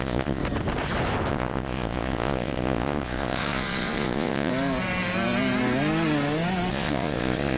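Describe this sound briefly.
Dirt bike engine revving up and down with throttle changes and shifts, its pitch climbing and dropping over and over, with more engine noise underneath.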